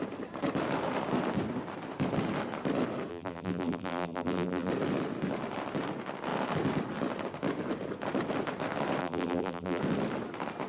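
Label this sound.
fireworks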